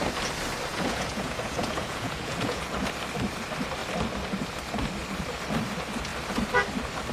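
Rain pelting a car's windshield and roof, heard from inside the vehicle as a steady patter of drops. A short tone sounds near the end.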